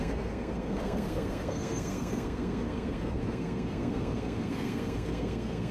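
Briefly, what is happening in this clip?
Tosaden streetcar running along its track, heard from inside the car.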